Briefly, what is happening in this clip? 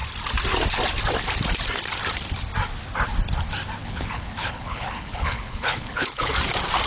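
Two large dogs playing in a water-filled plastic wading pool: water splashing and sloshing in irregular bursts, with dog vocalising mixed in.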